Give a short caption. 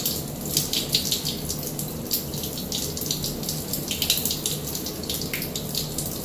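A lab sink faucet running a steady stream of water into the sink, splashing.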